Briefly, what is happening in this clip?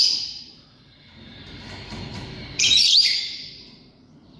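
Lovebirds calling.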